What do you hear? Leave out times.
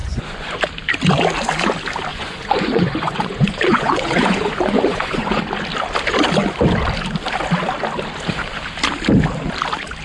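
Water splashing and gurgling around a canoe as it is paddled, with irregular paddle splashes and water lapping against the hull.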